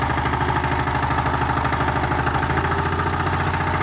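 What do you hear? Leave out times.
Engine of a Ruris two-wheel walking tractor (motocultor) running steadily under load as it pulls a potato digger through the soil, with a knocking clatter.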